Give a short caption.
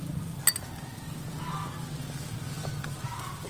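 A wok of soup boiling hard over a fire, with a steady low hum underneath.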